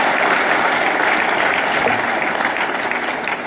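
Audience applauding, a steady patter of many hands clapping that slowly dies down toward the end.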